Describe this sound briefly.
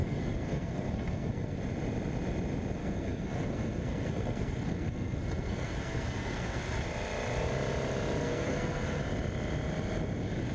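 1985 Honda CBX 750P's inline-four engine running at road speed under heavy wind rush on the microphone.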